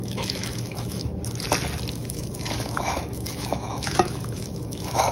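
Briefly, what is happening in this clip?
Spatula folding a creamy-dressed potato salad in a glass bowl: faint soft squishing of the chunks, with occasional light taps and scrapes of the spatula against the glass.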